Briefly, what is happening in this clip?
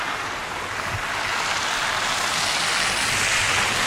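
Traffic passing on a snow- and slush-covered road.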